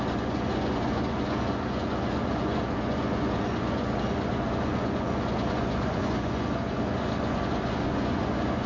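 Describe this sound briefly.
Antique belt-driven circular sawmill running steadily, its flat belts and friction feed turning with a constant low hum.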